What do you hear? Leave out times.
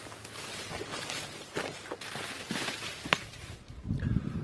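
Footsteps of people walking through bush undergrowth, uneven crunching and rustling of vegetation with scattered short clicks.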